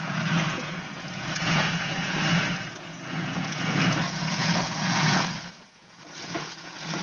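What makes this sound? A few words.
frying pan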